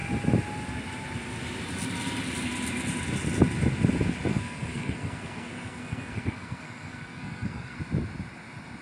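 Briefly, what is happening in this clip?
EN57AL electric multiple unit pulling away from the platform, its traction drive whine rising steadily in pitch as it accelerates, with irregular low thumps throughout.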